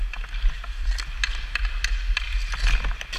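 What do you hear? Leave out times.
Hockey skates scraping and carving across rink ice, with many sharp clicks of sticks on pucks and ice, over a steady low rumble.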